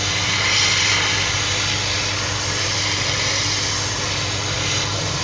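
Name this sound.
hot air gun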